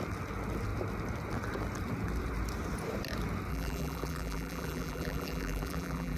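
Riding a CTEC fixed-grip chairlift: a steady low rumble with one sharp click about three seconds in and two fainter ticks after it.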